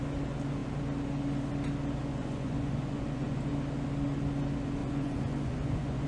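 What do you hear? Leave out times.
Steady machine hum with a constant low drone and an even hiss, unchanging throughout.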